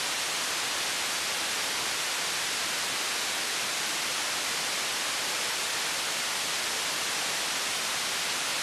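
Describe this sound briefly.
A steady, unchanging hiss of static noise.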